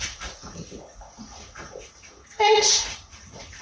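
A single short, high-pitched bark from a Boston terrier, about two and a half seconds in, after faint shuffling sounds.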